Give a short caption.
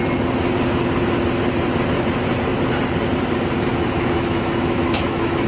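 Heavy diesel construction machinery engines running steadily.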